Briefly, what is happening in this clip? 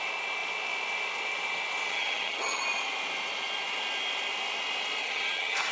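Colloid mill grinding peanuts into peanut butter: its electric motor and grinding rotor run with a steady high whine over a grinding hiss, swelling a little in loudness at times.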